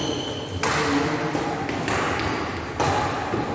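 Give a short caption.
Sharp knocks and short high-pitched squeaks echoing in a large sports hall during badminton play: racket hits on the shuttlecock and shoes squeaking on the wooden court floor.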